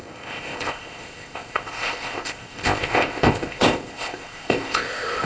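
Belt webbing and clothing rustling, with several sharp clicks, the loudest about three and a half seconds in, as a tactical belt is put on.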